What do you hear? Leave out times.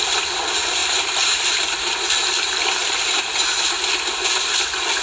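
N scale model trains running on the layout's track: a steady whirring noise of small motors and wheels on rail.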